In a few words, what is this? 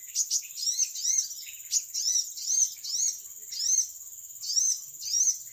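birds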